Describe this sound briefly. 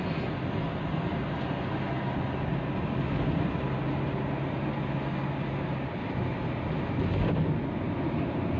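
Car cabin noise while driving on a freeway: a steady engine hum under tyre and road noise, growing a little louder as the car picks up speed.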